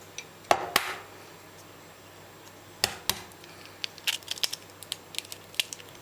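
Eggs being cracked on the edge of a china bowl: two sharp taps about half a second in, two more around three seconds in, then a run of small crackles as the shell is broken open.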